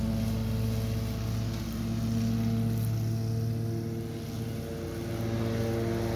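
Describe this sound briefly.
Scag Tiger Cat II EFI zero-turn mower running at a steady engine speed while mowing. Its sound swells and fades a few times as the mower moves across the lawn.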